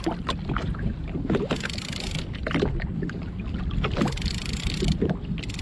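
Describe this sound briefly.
Water slapping and splashing against the hull of a drifting Sea-Doo GTX jet ski in short, irregular bursts, over a steady low rumble of wind on the microphone.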